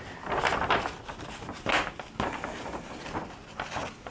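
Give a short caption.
Rustling and crinkling of a large rolled diamond-painting canvas and its plastic cover film being unrolled and handled.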